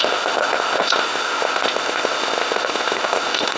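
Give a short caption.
Rain falling on a lake and the boat: a soft steady patter with many irregular, sharp drop impacts close by.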